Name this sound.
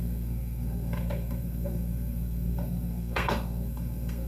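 control knob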